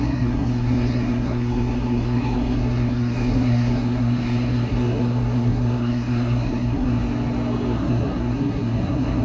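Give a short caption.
Steady low electrical hum, with a few faint clicks from a handheld fibre optic stripper taking the coating off a fibre a little at a time.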